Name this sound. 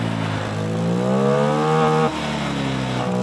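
scooter engine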